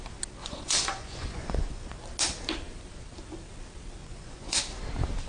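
Three sharp clicks, a second and a half to two seconds apart, from zip ties being fastened around a relay on a bicycle frame, with faint handling noise between them.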